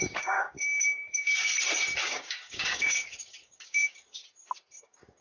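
Handling noise from a Ring video doorbell being pulled off its mount and carried: fabric rubbing and scraping right against its microphone, with scattered knocks and rattles.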